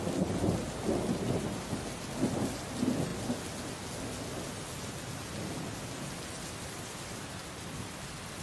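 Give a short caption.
Steady rain with rolling thunder.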